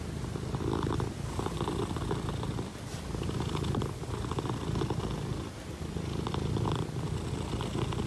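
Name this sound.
cat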